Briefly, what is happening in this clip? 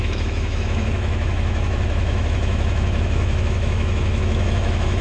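John Deere 4020 tractor's six-cylinder engine running steadily as the tractor drives, heard from the operator's seat.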